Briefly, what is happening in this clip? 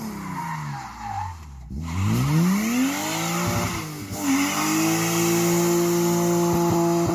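BMW 328i with a Supersprint race exhaust, its engine revved up and let fall back several times.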